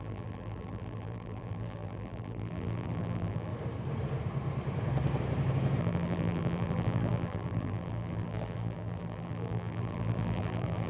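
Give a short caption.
Cummins ISL9 diesel engine of a 2011 NABI 416.15 transit bus heard from on board, running low and steady.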